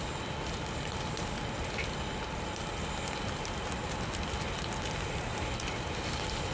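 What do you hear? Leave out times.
Wood fire crackling faintly: scattered sharp pops at irregular intervals over a steady low hiss.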